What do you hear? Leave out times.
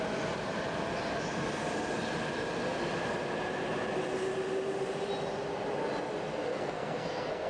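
E259 series Narita Express electric train pulling out and accelerating past at close range: its traction motors give a whine of several tones that slowly rises in pitch over the rumble of the wheels on the rails.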